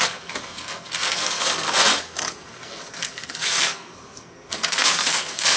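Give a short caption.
Wrapping paper being ripped and pulled off a large gift box by hand, in about eight irregular tearing bursts with short pauses between.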